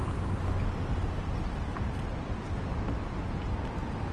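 Steady downtown traffic noise, an even wash of sound with a low rumble underneath.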